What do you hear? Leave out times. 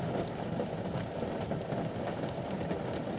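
Rain falling on the roof of a ute, heard from inside the cab as a steady dense patter.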